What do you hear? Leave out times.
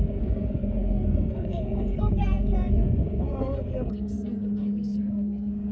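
Tour boat under way.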